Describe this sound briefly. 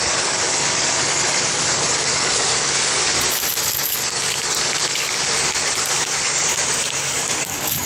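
Miniature homemade wheat thresher running steadily as wheat stalks are fed into its spinning drum: a dense, even rattle over a low motor hum.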